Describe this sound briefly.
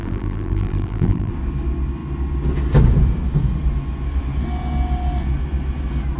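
Electric forklift working: a steady hum of its motors over a low rumble, with a few clunks from the mast and load.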